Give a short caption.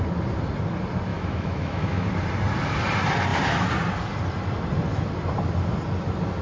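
Steady road and engine noise of a car driving at speed, heard from inside the cabin.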